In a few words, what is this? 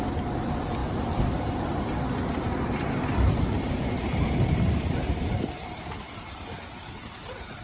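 fire engine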